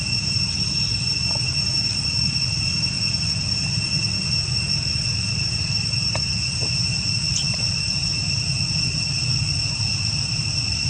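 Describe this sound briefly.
Continuous high-pitched insect chorus, one unchanging drone, over a low steady rumble.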